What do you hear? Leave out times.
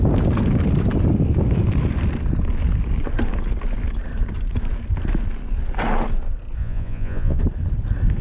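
Wind rushing over a handlebar-mounted action camera's microphone as a mountain bike rolls fast down a dirt trail. It comes with a constant tyre rumble and many sharp knocks and rattles from the bike as it hits bumps.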